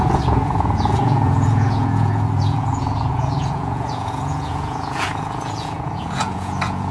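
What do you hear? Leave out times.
Steel wool crinkling and scratching against metal as it is packed by hand into a motorcycle's muffler outlet.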